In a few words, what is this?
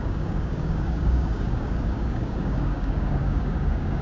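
traffic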